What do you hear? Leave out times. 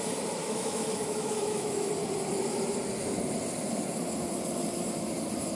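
Jet engines of F/A-18 Hornet fighters running on the flight line: a loud, steady high whine over lower tones that slowly slide in pitch.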